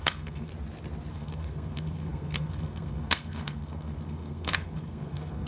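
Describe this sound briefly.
Wood fire crackling, with sharp irregular pops over a low steady rumble.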